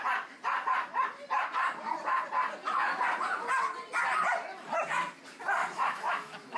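Small dogs barking and yipping at play, quick high-pitched barks coming about three a second.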